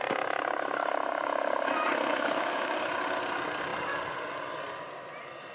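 Large electric RC scale model helicopter, a Vario Bell 212 with a two-blade main rotor, flying past. Its rotor and motor sound swells to a peak about one and a half seconds in, then fades away.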